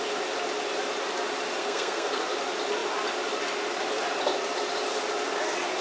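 Whole tilapia deep-frying in a wok of hot oil: steady sizzling and bubbling, with a small pop about four and a half seconds in.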